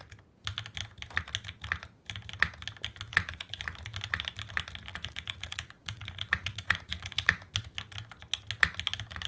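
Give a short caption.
Continuous fast typing on a Rama Works Thermal SEQ2 mechanical keyboard fitted with lubed Gateron Red Ink linear switches (205g0 lube, TX films), an aluminium plate and GMK keycaps, broken by a few brief pauses.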